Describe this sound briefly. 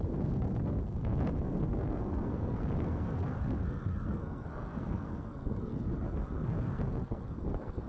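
Wind buffeting a handlebar-mounted camera's microphone on a road bike riding at speed, a loud, gusty rumble.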